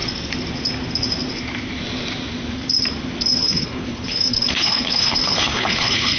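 A cat's claws scratching and scrabbling on a sisal-wrapped cat tree as it climbs and plays, in short high rustles and clicks. The rustling is busiest about four and a half seconds in.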